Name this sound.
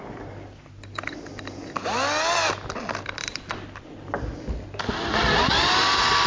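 cordless drill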